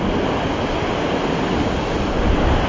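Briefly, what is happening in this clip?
Ocean waves surging and washing against coastal rocks, with wind buffeting the microphone.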